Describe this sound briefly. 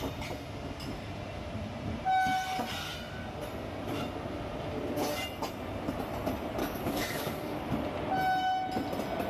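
Indian Railways WDG-3A diesel locomotive approaching and passing at close range. Its engine runs louder as it nears, and the wheels click over the rail joints as it goes by.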